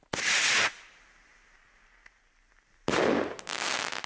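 Nico Rocket Strike finned fireworks rockets bursting in the air: one loud bang about a third of a second in, then a second, longer burst about three seconds in that ends in a few sharp cracks.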